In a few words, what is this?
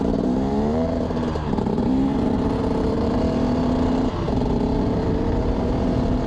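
dirt bike engine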